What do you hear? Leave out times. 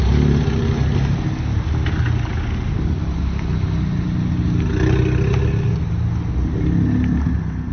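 Car engines pulling away.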